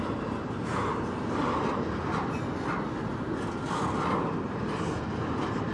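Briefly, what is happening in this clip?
Double-stack intermodal container cars of a freight train rolling past close by: a steady rumble of steel wheels on the rails, with occasional sharp clanks.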